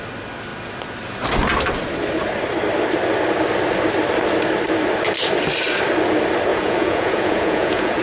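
Glass door of a refrigerated drinks cooler pulled open with a sharp knock about a second in, followed by the cooler's steady hum and a few light clicks as a bottle is taken from the shelf.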